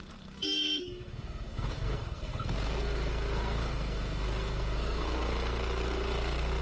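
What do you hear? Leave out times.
Yamaha Aerox scooter's single-cylinder engine running low.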